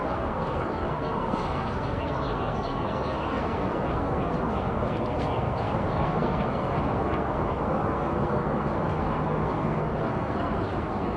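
Outdoor ambience: many short, quick chirps, like birds calling, over a steady background noise.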